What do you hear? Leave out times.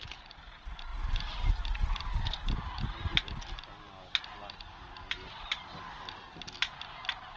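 A large flock of sandhill cranes calling, many overlapping calls throughout.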